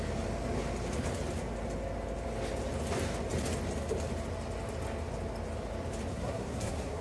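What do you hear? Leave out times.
Scania N280UD double-deck bus with a Scania DC09 five-cylinder diesel, under way and heard from inside the passenger saloon.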